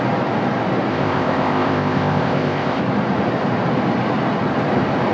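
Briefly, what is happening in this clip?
Steady rush of air over a glider's canopy in flight, heard from inside the cockpit.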